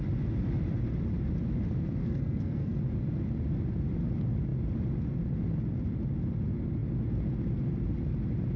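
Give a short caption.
Steady cabin noise inside a Boeing 737-800 on its landing approach: a loud, even low rumble of its CFM56-7B engines and the airflow, with no change in pitch or level.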